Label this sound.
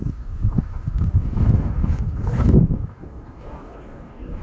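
wind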